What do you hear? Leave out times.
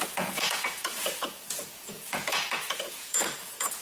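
Metal hand tools working on an Arctic Cat snowmobile's steering post and linkage: irregular metal clicks, clinks and ratchet-like clicking throughout.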